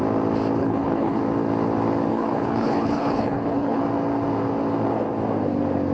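Quad bike (ATV) engine running at a steady cruise on a dirt track, its pitch easing down slightly about five seconds in.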